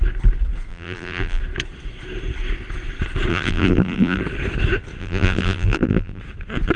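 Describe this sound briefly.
Horse-drawn carriage rolling over cobblestones: a continuous rumble of the wheels with irregular rattles and knocks from the carriage.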